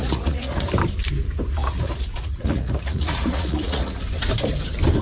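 Water sloshing and splashing around a small fishing boat at sea, over a steady low rumble, with scattered small knocks.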